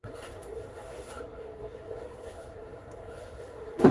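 Steady workshop background noise with a faint hum, cutting in suddenly a moment in, with a few faint light handling sounds.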